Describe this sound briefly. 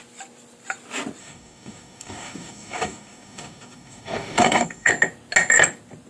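Steel balancing arbor being handled and slid into a motorcycle flywheel's hub: light scrapes and taps.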